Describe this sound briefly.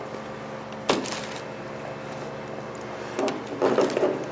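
Scattered light clicks, knocks and rustles of a plastic fork and plate being handled on a table, over a steady low hum.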